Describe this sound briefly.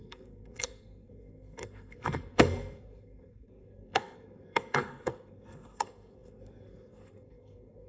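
Hands working a Nespresso capsule coffee machine: a series of sharp plastic clicks and knocks as its lever head and capsule slot are opened and shut.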